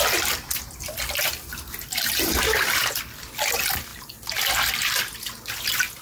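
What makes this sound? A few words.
gold pan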